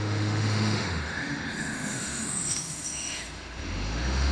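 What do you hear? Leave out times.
Side-loader garbage truck working along the street, its engine revving up and falling back several times as it pulls ahead and stops, with air-brake hisses and squeals.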